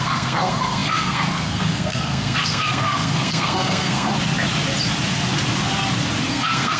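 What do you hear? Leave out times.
Poultry calling now and then, a few short calls at a time, over a steady low hum.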